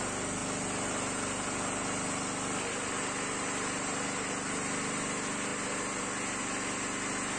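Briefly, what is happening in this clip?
Vijay Villiers Mk12 single-cylinder air-cooled engine catching and running steadily.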